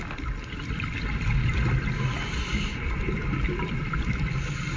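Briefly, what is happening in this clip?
Underwater sound picked up by the camera.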